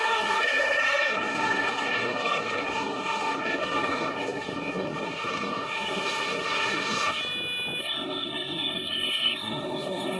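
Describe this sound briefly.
Emergency vehicle two-tone siren, the German Martinshorn, alternating between a high and a low note at a steady rate.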